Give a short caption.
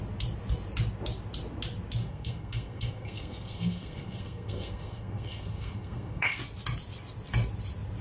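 Stone pestle grinding chilies in a stone mortar (cobek), a run of rapid scraping and rubbing strokes with a few sharper knocks of stone on stone.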